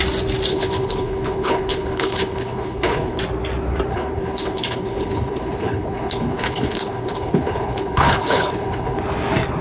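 Close-up eating sounds of KFC fried chicken: the crispy coating crunching and crackling between the teeth, with wet chewing and small mouth clicks, and one louder crunch about eight seconds in.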